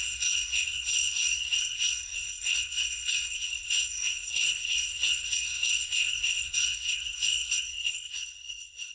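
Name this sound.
sleigh bells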